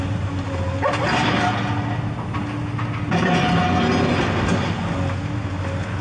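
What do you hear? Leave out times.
Caterpillar 5080 excavator running under load while its hydraulic demolition crusher jaws bite into a concrete wall: a steady engine drone with crunching and clattering of breaking concrete and falling debris.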